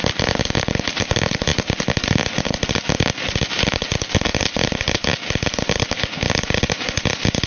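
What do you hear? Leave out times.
A Nico Knallkette firecracker string of 500 connected bangers going off as it burns along its length: a fast, irregular string of sharp bangs and crackles.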